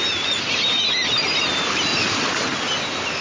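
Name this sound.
water and birds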